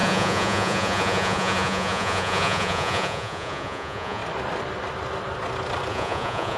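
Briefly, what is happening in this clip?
Engine of a Ural truck fitted with a hydraulic timber crane, running steadily under load while the crane lifts cut pine logs onto its bed. The sound shifts abruptly a few times.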